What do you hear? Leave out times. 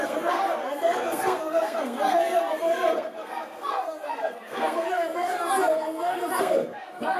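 A group of people praying aloud at the same time, many voices overlapping in a continuous babble.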